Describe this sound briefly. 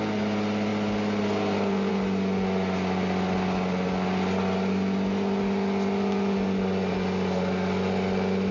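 A few light clicks.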